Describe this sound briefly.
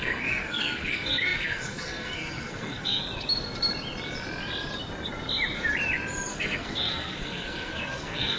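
Wild birds calling in a forest.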